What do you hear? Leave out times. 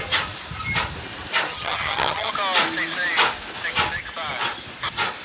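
Norfolk & Western J-class 611 steam locomotive moving slowly, its exhaust and running gear beating in a steady rhythm.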